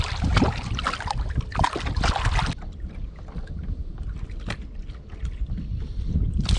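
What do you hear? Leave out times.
A hooked fish splashing and thrashing at the surface beside a boat, over wind on the microphone.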